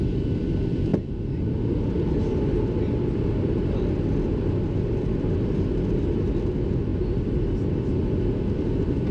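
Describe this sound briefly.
Cabin noise of a Boeing 737-700 in flight on descent: a steady deep rumble from its CFM56 engines and the airflow, heard from a window seat over the wing.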